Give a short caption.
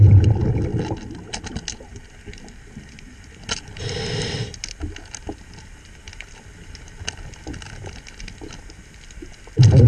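A diver's regulator breathing underwater.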